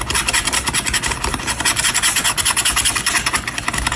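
A coin-style metal scratcher rubbing the silver latex coating off a paper lottery scratch-off ticket: a quick, dry scratching in rapid short strokes, many a second.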